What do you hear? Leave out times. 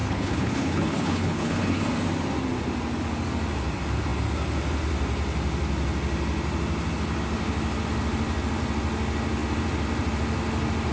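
Sumber Selamat intercity bus's diesel engine running, its pitch rising and falling as it revs.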